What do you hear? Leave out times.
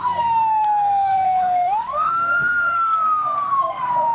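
Fire truck sirens sounding together.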